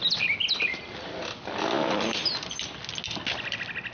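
Small birds chirping while a person gets up from a cushioned porch swing, with rustling and a few knocks and steps as they move.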